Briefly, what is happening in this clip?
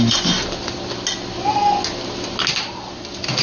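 Cookware and utensils clinking and clattering in short, scattered knocks as a pot of boiled crabs is handled, over a steady low hum.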